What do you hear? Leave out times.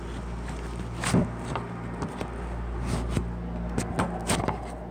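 Handling noise of a phone being moved about.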